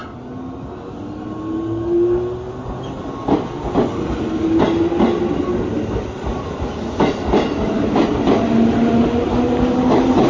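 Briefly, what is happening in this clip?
JR West 221 series eight-car electric train pulling away: its traction motors whine in several rising tones as it gathers speed, while the wheels clack over rail joints as the cars roll past.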